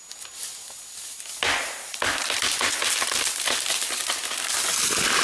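Large tree giving way at the felling cut: a sharp crack of splitting wood not quite one and a half seconds in, then a run of irregular cracking and popping fibres as the trunk tips. Near the end a louder rush of breaking and swishing branches sets in as it falls.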